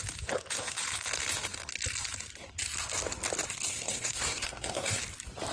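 Crumbled fruit-tree fertilizer spikes poured from a plastic tub onto dry leaves and soil: a quiet, irregular rustling and crackling as the lumps and powder land.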